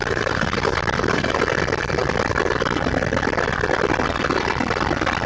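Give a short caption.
Helicopter cabin noise in flight: the engine and rotors make a loud, steady drone, with a few thin high tones held over it.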